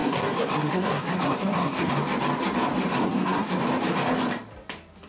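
Large-tooth Silky Gomtaro Japanese pull saw cutting through a thick log in rapid, even strokes, several a second. The sawing stops about four and a half seconds in as the cut goes through.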